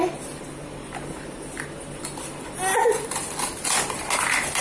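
Small plastic toy-kitchen pieces clicking and tapping together in a child's hands, with several sharp clicks in the last second or so. There is a short child's vocal sound about three seconds in.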